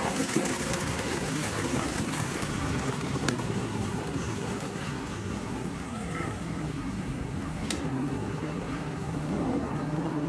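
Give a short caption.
Steady low engine hum.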